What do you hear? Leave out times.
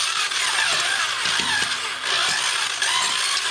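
Power drill spinning a pork-shredding attachment of smooth stainless steel pins through cooked pork in a stainless steel stockpot. The motor's pitch rises and falls as the trigger is worked in a few hits.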